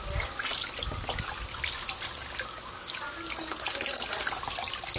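Water running from a garden hose onto a puppy and splashing into a plastic basin of water, with small scattered splashes and drips while she is rinsed.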